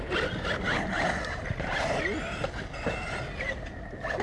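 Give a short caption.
Brushless RC car (Arrma Talion BLX 6S) running through and out of a puddle in a concrete bowl.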